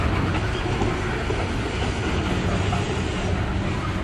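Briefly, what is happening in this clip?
Loaded steel coal gondolas of a freight train rolling past close by: a steady, loud rumble of steel wheels on the rails, with brief high wheel squeals a few times.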